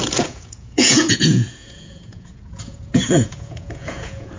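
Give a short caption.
Clicks and light knocks from handling a metal front panel and its wiring.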